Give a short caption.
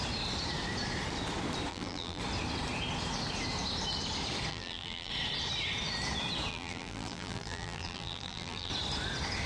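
Woodland ambience: small birds chirping and singing on and off over a steady background hiss.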